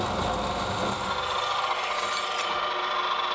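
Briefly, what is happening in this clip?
A cold circular saw (metal cold saw) running and cutting through steel tube.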